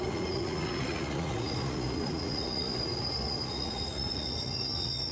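Musashino Line electric commuter train running past close by, wheels rumbling on the rails, with a high-pitched wheel squeal growing stronger over the last couple of seconds.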